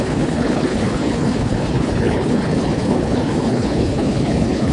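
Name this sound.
balloon burner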